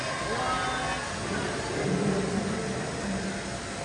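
A steady low rumble of background noise with indistinct voices through it.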